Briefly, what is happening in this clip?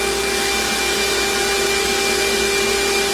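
CNC router spindle running with a steady high whine over a rushing noise while the machine works at its automatic tool-change rack.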